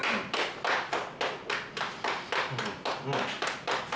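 Rapid, evenly spaced hand claps, about four a second, kept up throughout, with a few brief low closed-mouth hums between them.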